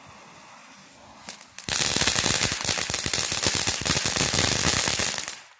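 Phantom Fireworks Golden Pine Forest fountain spraying with a steady hiss, then about one and a half seconds in breaking into its loud crackle: a dense, rapid run of sharp pops that lasts about four seconds and dies away near the end.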